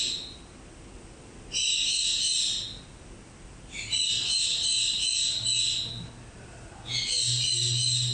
1395 Grantham Dr - Room sound
During the day it's mostly the sounds of the ac occasionally turning on and off, and a car can be heard more frequently during the weekdays, the noises of the birds drown out the silence in the mornings and afternoons.
Illinois, United States, 13 October, 10:17